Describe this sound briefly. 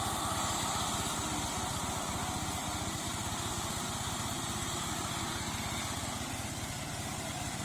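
Single-cylinder diesel engine of a two-wheel hand tractor, converted into a brush mower, running steadily under load while cutting through undergrowth.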